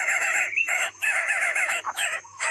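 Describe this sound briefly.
Coucal nestlings giving harsh, raspy begging calls, loud and almost continuous, broken by brief pauses.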